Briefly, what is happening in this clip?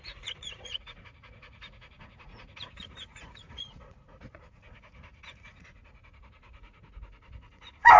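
Mongrel hunting dog barking at an armadillo's burrow in bursts.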